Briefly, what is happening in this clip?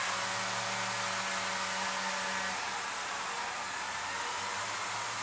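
Motors of a homemade six-axis motion-control camera rig running as it drives the camera to its next position.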